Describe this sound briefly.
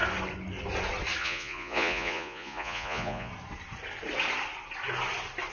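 Shallow water sloshing and splashing in uneven surges as a person crawls through it.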